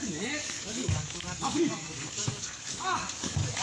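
Volleyball being struck by hand during a rally: two sharp slaps about two and a half seconds apart, with a few lighter knocks, among players and onlookers calling out.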